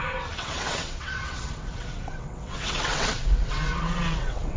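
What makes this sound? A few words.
scythe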